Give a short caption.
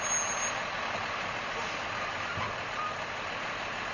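Large trucks' engines idling, a steady rumble.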